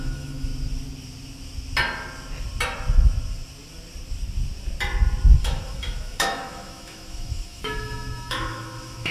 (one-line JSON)
{"title": "Epar.Od. Mourtzanas-Anogion, Garazo, Greece - Metallic door playing", "date": "2017-08-12 14:52:00", "description": "Playing with the dynamics of a metallic door.", "latitude": "35.35", "longitude": "24.79", "altitude": "252", "timezone": "Europe/Athens"}